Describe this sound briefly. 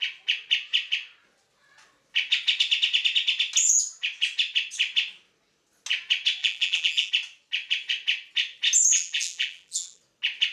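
Caged cucak jenggot (grey-cheeked bulbul) singing a lot.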